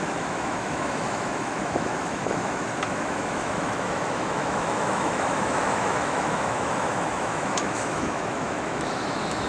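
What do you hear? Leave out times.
Steady rushing noise inside a car cabin.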